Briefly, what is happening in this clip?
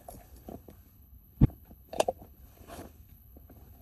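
Small clicks and clinks of a Jetboil Stash stove kit being nested together: the burner and gas canister are lowered into the titanium pot and the lid is pressed on. Five or six separate sharp clicks over faint handling noise.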